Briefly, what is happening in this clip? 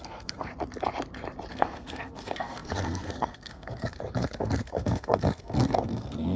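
Dog chewing and tearing at raw whole black chickens, with irregular bursts of wet crunching and biting through meat and bone.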